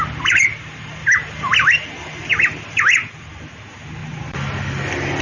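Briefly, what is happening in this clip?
Caged variable pitohui calling.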